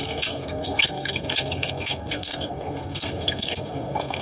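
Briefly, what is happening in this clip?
Close-up wet chewing and smacking of mozzarella string cheese, eaten with the mouth open: many short sharp clicks and squelches.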